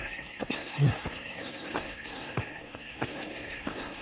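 An insect trilling in rapid, even pulses, about six or seven a second, in two runs with a short break in the middle, over the steady crunch of footsteps on a steep dirt trail.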